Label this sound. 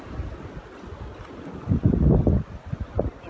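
fishing reel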